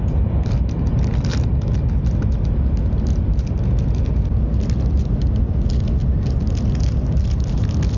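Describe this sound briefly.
Steady low running noise of an E5-series Shinkansen travelling at speed, heard inside the passenger car.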